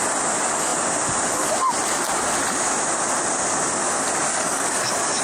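River water flowing and lapping right at the microphone, a steady rushing wash from a gentle but fairly strong current.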